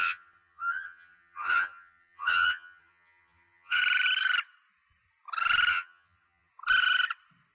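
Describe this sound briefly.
Young Asian palm civet calling.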